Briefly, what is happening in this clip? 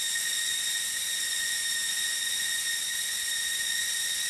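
Hot air welding machine running, its hot-air blower hissing steadily.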